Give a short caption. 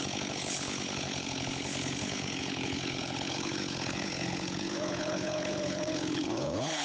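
Husqvarna 560 XP two-stroke chainsaw cutting through a log.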